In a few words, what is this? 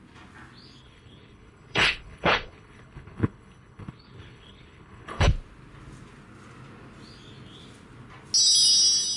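sparrow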